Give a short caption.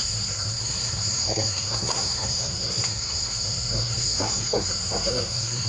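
Steady, high-pitched chorus of insects droning without a break, with faint ticks at regular intervals.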